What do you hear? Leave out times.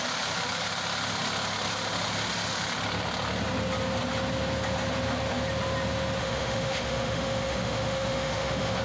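Bandit towable wood chipper running steadily and loudly while a small tree and its leafy branches are fed in and chipped.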